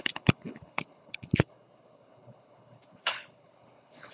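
Small objects being handled and set down on a desk: a quick run of sharp clicks and knocks over the first second and a half, then a short scrape about three seconds in.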